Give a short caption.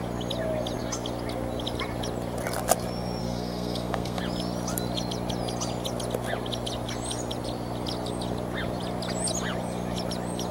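High-pitched chirping and chittering calls of eagles at the nest.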